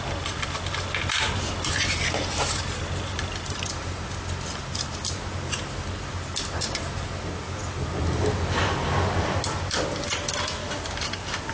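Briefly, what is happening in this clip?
Small screws being turned into a metal 2.5-inch drive caddy with a hand screwdriver, with light metallic clicks and scrapes as the screwdriver, screws and bracket are handled.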